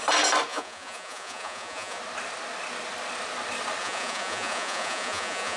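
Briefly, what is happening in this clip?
Hand tools being handled on a pine board: a tape measure, a pencil and a metal square set down and slid over the wood, giving scattered clicks, scrapes and rubs over a steady background hum.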